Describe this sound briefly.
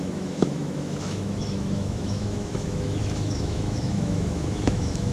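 Street ambience: a steady low mechanical hum, with short high chirps repeating throughout and a few sharp clicks.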